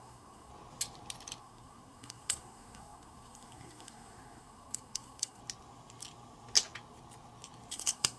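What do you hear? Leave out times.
Small plastic building bricks being handled and pressed together: irregular sharp clicks and clacks, a few louder than the rest, over a faint steady hum.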